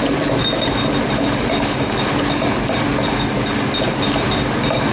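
Close-up chewing of sticky rice and fried fish cake: soft, irregular wet mouth clicks, with a slightly sharper click at the start and another about five seconds in, over a faint steady hum.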